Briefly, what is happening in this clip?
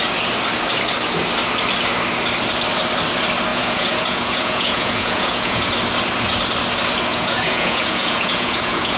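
Steady trickle of water from a Tetra waterfall filter in a reptile terrarium, with a low steady hum and a few faint scattered clicks.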